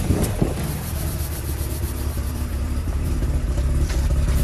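Mazda RX-8's freshly rebuilt two-rotor 13B rotary engine idling just after its first start, its exhaust growing louder as the microphone nears the tailpipe. The exhaust note is uneven, made rougher by a straight pipe in place of the catalytic converter.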